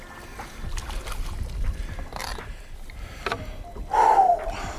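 A mahi-mahi being netted beside a fishing kayak and hauled aboard: water sloshing and wind rumbling on the microphone, with a few knocks of the landing net against the hull. A short falling tone about four seconds in is the loudest sound.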